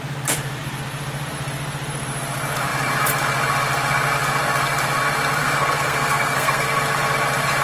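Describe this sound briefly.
Wood lathe running, its electric motor humming steadily as the headstock step pulley spins.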